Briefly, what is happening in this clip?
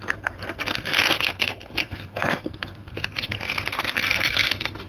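Close-miked eating sounds of a person chewing and crunching mouthfuls of rice, fish and raw napa cabbage, with wet mouth clicks throughout.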